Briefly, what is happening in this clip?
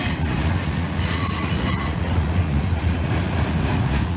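Double-stack container well cars of a freight train rolling past: steady rumble and clatter of steel wheels on the rails, with high wheel squeal swelling and fading at times.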